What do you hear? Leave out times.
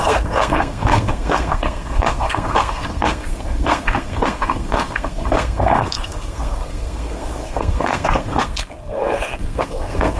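Close-miked chewing and biting of cockle and spicy raw radish bibimbap and soft tofu stew: quick irregular crunches and wet mouth clicks, with brief pauses between mouthfuls.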